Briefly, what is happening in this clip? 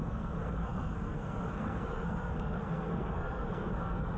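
Steady rush of wind over a bike-mounted camera's microphone, with tyre hum from a pack of road bikes riding at about 25 mph on asphalt.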